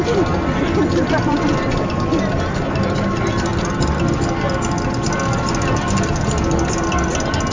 Prague - Old Town Square, Prague
The Old Town Square, Prague.